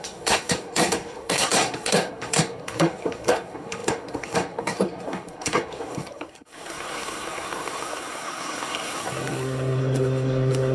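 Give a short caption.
Kitchen food-prep sounds: a light hiss of fine dry bulgur poured into a glass bowl.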